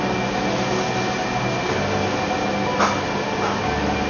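Steady low room hum with a thin high tone above it, and a brief soft rustle about three seconds in.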